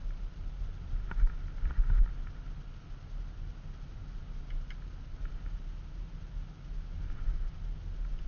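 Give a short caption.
Audi SQ7 with its 4.0 TDI V8 diesel cruising at low town speed, heard from inside the cabin as a steady low rumble of engine and road noise.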